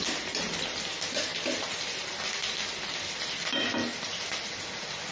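Sliced onions sizzling in hot oil in a kadhai, with a spatula scraping and knocking against the pan now and then; the loudest knocks come about three and a half seconds in.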